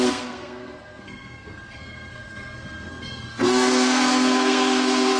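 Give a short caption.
Union Pacific 4014 Big Boy's steam whistle blowing.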